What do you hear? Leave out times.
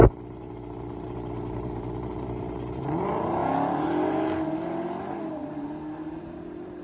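Dodge Challenger SRT Demon's supercharged V8 revving hard as it launches off the line, its pitch climbing fast.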